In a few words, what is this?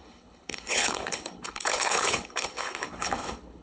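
chewing cereal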